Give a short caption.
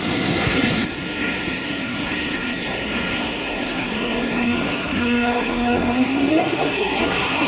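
ICE 3 high-speed train pulling away from the platform, its electric traction drive whining as several tones together.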